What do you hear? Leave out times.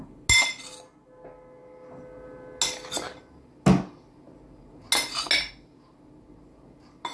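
A metal spoon scooping flour and knocking against a glass bowl and the food processor's stainless-steel bowl.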